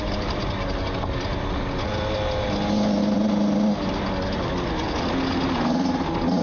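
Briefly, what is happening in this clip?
Beta RR 50cc two-stroke enduro motorcycle engine running under way.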